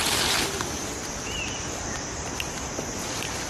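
Leafy tree branches rustling as fruit is picked from them, loudest in the first second, with a sharp snap a little after halfway. A steady high-pitched insect drone runs underneath, with one short bird chirp.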